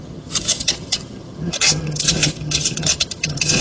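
Small hard objects being handled inside a car: a run of light, irregular clicks and rattles, the loudest about two seconds in, with a brief low "mm-hmm" underneath.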